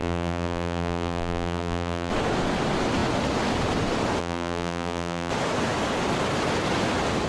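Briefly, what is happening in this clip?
Surf breaking and washing up a beach.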